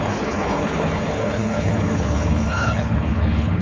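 Twin turbojet engines of the Scaled Composites White Knight carrier aircraft running at takeoff power during its climb-out, a steady loud rumble with a brief thin whine about three seconds in.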